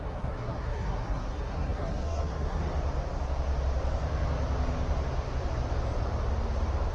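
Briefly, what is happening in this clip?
Low, steady rumble of distant engine noise.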